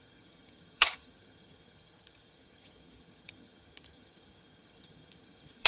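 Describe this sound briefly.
LEGO plastic bricks being pulled apart and handled.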